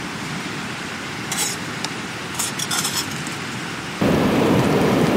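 Light metallic clinks of a metal cook pot being handled at a small camping stove: a few quick clicks about one and a half seconds in and a short cluster around three seconds. Near the end a steady rushing noise cuts in abruptly and is louder than the clinks.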